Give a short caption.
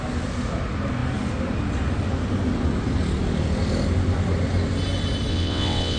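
Street traffic ambience: a steady low rumble of passing vehicles.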